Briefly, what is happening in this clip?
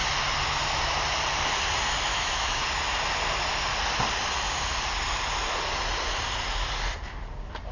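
Gravity-feed paint spray gun hissing steadily as it sprays paint.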